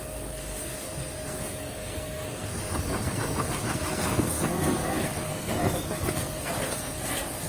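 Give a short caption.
Yamasu mini pressure washer running: a steady pump-motor hum under the hiss of the water jet. The spray noise grows louder and quieter by turns.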